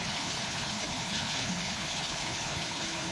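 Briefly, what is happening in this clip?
Chicken and broccoli stir-fry sizzling steadily in a hot pan, an even hiss.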